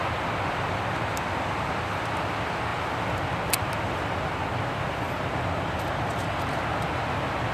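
Steady wind and surf noise of a beach, with a few faint clicks as a Webley Tempest air pistol is handled and loaded with a pellet.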